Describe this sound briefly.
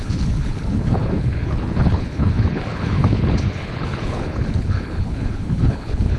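Wind rushing over the microphone of a camera riding on a mountain bike down a rough dirt singletrack, with frequent short knocks and rattles from the bike jolting over the trail.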